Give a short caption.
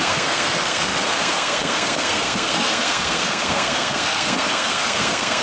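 Steam venting from Yellowstone's Mud Volcano crater: a steady rushing hiss, with irregular low plops and thumps from the churning mud pool.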